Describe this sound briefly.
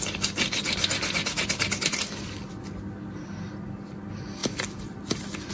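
Fingers rubbing and crumbling a lump of drying crushed-chalk paste.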